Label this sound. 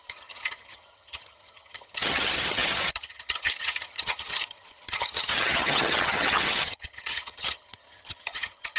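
sander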